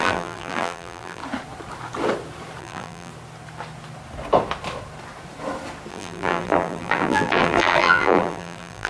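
Scattered knocks and clatters, a few spread out and then a quicker run of them near the end, the loudest about seven and a half seconds in, over a faint low steady hum.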